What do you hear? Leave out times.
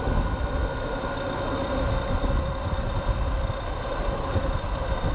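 Motorcycle running on the move, with steady road and wind noise; a deep, even rumble with a few faint steady whining tones above it.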